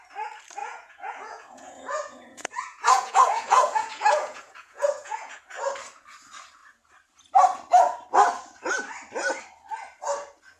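Dogs barking and yipping in quick series of short calls, loudest in two bursts about three and a half and seven and a half seconds in.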